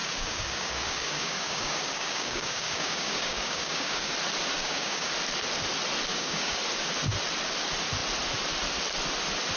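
Steady hiss of water outdoors: the creek running and the tail end of rain falling on it. A single short thump sounds about seven seconds in.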